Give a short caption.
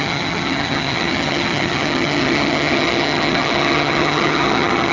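Electric multiple unit, a Stadler FLIRT, running past along the track, its traction motors giving a whine that rises steadily in pitch as it gathers speed, over wheel and track rumble and a thin high tone.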